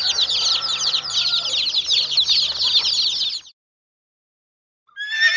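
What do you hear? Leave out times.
A crowd of baby chicks peeping without a break, many rapid high cheeps overlapping, with a few longer, lower calls under them early on.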